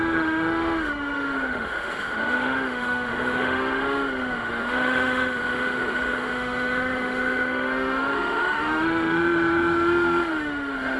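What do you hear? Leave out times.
Dirt bike engine at racing speed on a flat-track oval, its revs climbing along the straights and dropping sharply several times as the throttle is rolled off for the turns. A steady high-pitched whine runs underneath.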